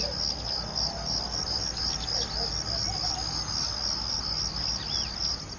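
Cricket chirping: a steady, even series of short high-pitched chirps, about three a second, that stops shortly before the end.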